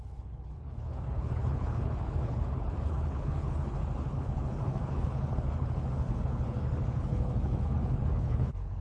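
Semi-truck cab noise at highway speed: a steady low engine drone mixed with road and tyre noise. It swells about half a second in and cuts off suddenly near the end.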